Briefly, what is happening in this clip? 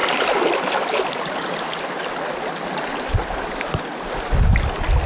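Creek current rushing and rippling past the bank.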